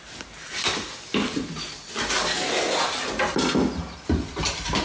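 Scattered light knocks and clatters of things being handled, over a low rustle. The loudest knock comes about three and a half seconds in.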